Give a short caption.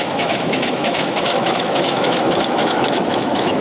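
Coal-fired miniature live-steam locomotive chuffing as it hauls the train, a fast even beat of exhaust puffs over the running rumble of wheels on the rails.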